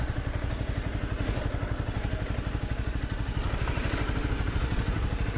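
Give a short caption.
Motorcycle engine running steadily at low revs, an even rapid pulsing with no change in speed.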